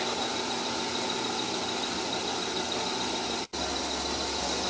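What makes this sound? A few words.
lathe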